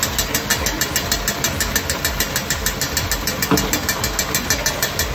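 Steady mechanical ticking, about five to six even ticks a second over a low hum, with one brief pitched sound about three and a half seconds in.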